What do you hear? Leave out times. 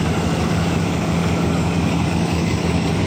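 2014-model K-Rama combine harvester running steadily while harvesting paddy and unloading grain through its auger, a constant engine drone with a steady low hum.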